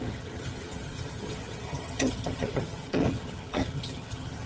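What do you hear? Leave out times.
Alu vadi slices shallow-frying in hot oil in a stainless steel pan.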